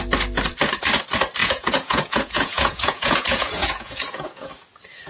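Wire whisk beating eggs into a kefir and sour-cream mixture in a bowl. It clicks against the bowl and splashes the liquid at about five strokes a second, then slows and stops near the end.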